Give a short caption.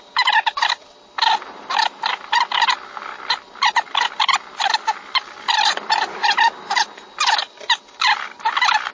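Rusty pocketknife blade being rubbed with emery cloth to clean it.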